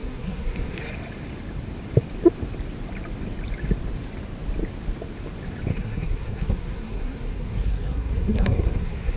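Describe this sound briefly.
Muffled underwater ambience heard through a camera's waterproof housing while freediving: a low, steady rumble of water moving past.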